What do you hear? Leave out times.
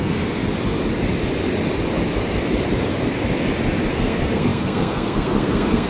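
Fast, turbulent river rushing in white water, a steady loud noise.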